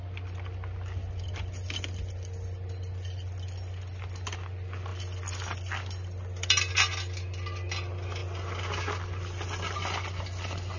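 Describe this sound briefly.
A steady low machine hum in the background, with scattered light clicks and metallic clinks as the e-bike is handled and moved.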